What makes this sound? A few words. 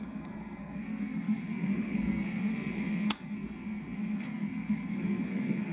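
background noise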